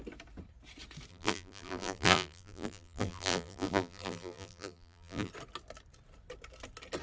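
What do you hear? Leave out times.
Clinks, taps and scrapes of hand tools and loose metal and plastic parts as a car's crash-damaged headlight assembly is unscrewed and pulled out, heard as scattered sharp knocks.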